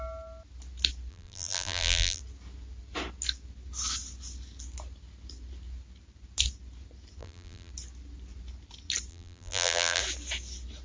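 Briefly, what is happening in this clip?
Close-up eating sounds: wet chewing, biting and crunching of a Glico Wings J-Cone ice cream in its black wafer cone, with many sharp mouth clicks and crunches.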